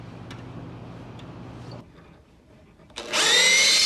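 Power drill fitted with a tuning-pin socket turning a tuning pin into a grand piano's pinblock: the motor whines up in pitch about three seconds in and runs loudly to the end. Before it, a steady low hum that cuts off about two seconds in.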